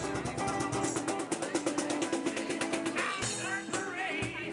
Groentenmarkt, Gent, Belgium - The pleasant Ghent city on a sunny sunday afternoon
On a very sunny sunday, during a smooth autumn, its a good day to take a walk on the pleasant city of Gent (Gent in dutch, Gand in french, Ghent in english). Its a dutch speaking city. In this recording : tramways driving on a curve, very very very much tourists, street singers, ice cream, white wine, oysters, cuberdon (belgian sweets). Nothing else than a sweet sunday afternoon enjoying the sun and nothing else matters. Walking through Korenmarkt, Groentenmarkt, Pensmarkt, Graslei.
15 October 2017, 15:23